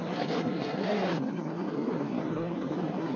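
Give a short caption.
Wind buffeting the microphone in a steady rumble, with the engine of an open car climbing a steep grass trial hill underneath it.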